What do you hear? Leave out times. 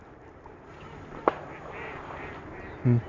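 A few faint duck quacks over quiet marsh background.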